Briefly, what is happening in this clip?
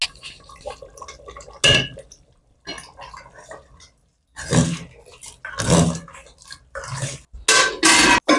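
Metal ladle stirring mutton curry in a metal cooking pot.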